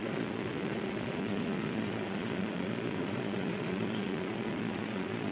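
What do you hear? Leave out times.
Steady humming and blowing of an R142 subway car's ventilation and onboard equipment while the train stands still, held in a delay.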